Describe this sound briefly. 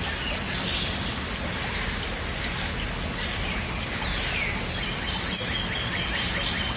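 Steady rushing noise of a forest stream, with birds calling over it.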